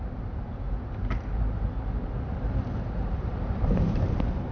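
Steady low background rumble of a workshop, with a faint click about a second in and a few light taps around four seconds in.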